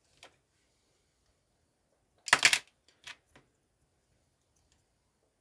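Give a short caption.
Plastic LEGO bricks being handled: a few light clicks.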